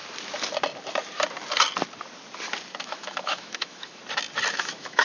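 Irregular small clicks and rustles of a scoped rifle on its bipod being handled and settled in, with clothing and dry brush rustling as the shooter gets down behind it.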